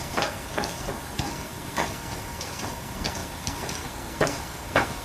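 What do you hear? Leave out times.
Metal wire whisk clinking against a glass mixing bowl at an uneven pace while stirring flour into a thick cake batter of eggs, sugar and oil.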